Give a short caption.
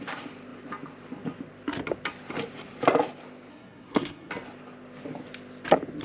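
Cut potato chunks being handled out of a stainless-steel bowl and dropped into an Afghan kazan: irregular soft taps, knocks and clinks of hands and potatoes against the metal bowl and pot, over a steady background hum.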